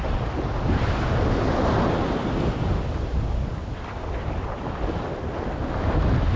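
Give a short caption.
Wind buffeting the microphone over sea water washing against the boat, a steady rushing noise that swells and eases.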